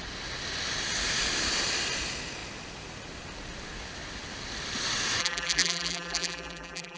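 Small waves breaking and washing up over a pebble beach: a swell of hissing surf about half a second in, and another about four and a half seconds in.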